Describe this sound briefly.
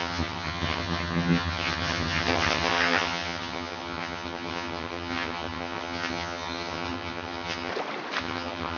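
Shallow stream running over stones.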